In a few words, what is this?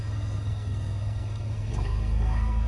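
car engine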